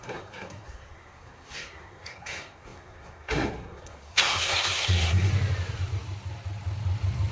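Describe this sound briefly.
A few light knocks.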